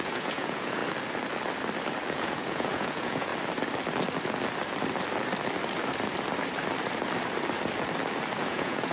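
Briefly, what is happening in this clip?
Steady rain falling on roofs, leaves and a wet paved lane: an even hiss with a dense patter of individual drops ticking through it.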